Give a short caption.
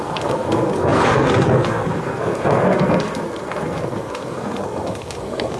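Steady rain falling, with rumbles of thunder swelling and fading a few times.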